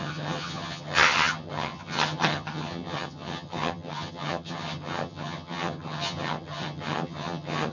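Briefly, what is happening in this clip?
Wood being sawn by hand in quick, steady back-and-forth strokes, with a few louder strokes along the way, over a steady low hum.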